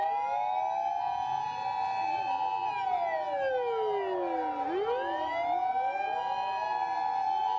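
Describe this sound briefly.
Sirens of several Japanese fire engines driving past at once.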